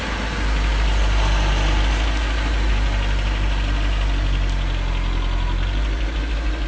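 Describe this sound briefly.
Honda CRX's small four-cylinder engine running.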